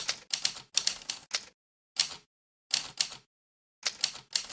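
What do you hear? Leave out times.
Sampled vintage typewriter key strikes from a typewriter-sound app, one sharp clack for each keypress. They come singly and in quick runs of several strokes, with pauses of dead silence between the runs.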